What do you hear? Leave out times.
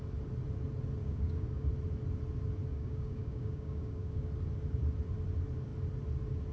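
Cabin sound of a Class 450 Desiro third-rail electric multiple unit getting under way.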